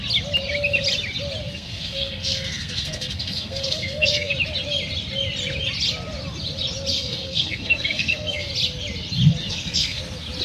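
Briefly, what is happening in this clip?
Many small birds chirping and twittering, over a steady run of short, lower arched calls.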